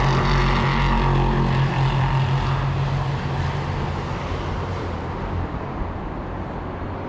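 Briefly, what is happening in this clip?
Sports-prototype race cars passing at speed, several engines overlapping, their pitch sliding up and down as they brake and accelerate through the bend.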